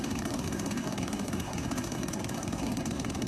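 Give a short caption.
Counterfeit Chinese copy of a Stihl MS 280 two-stroke chainsaw idling loud and steady at an even pitch.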